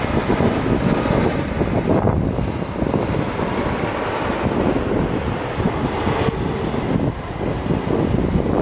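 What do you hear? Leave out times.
Heavy trucks and cars passing on a road.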